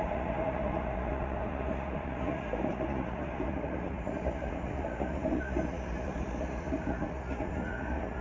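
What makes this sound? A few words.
train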